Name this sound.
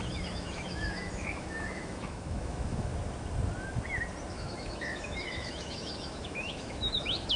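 songbird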